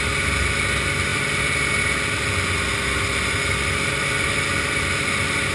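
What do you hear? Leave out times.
Vintage snowmobile engine running at a steady cruising speed, its pitch holding nearly constant, with wind buffeting the microphone.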